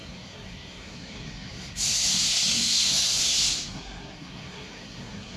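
A loud burst of hissing, about a second and a half long, that starts and stops abruptly over a steady low background hum.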